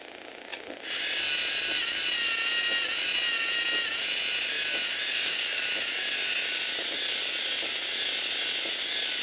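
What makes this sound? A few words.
plastic gears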